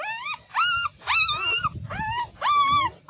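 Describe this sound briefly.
Newborn puppies squeaking and whining while they nurse: many short high cries in runs.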